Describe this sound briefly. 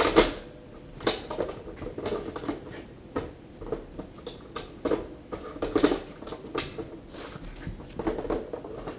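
Plastic hamster cage being nosed and pawed by a small dog: irregular clicks, taps and light rattles in scattered flurries, with a few louder knocks.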